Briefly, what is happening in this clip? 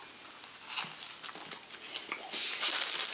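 A person bites into a fried cod fillet sandwich and chews it, with faint scattered crunches and wet mouth clicks.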